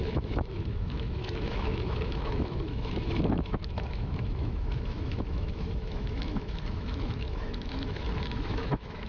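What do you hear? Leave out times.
Wind buffeting the microphone of a riding gravel bike, over the rumble and crackle of its tyres rolling on a gravel road.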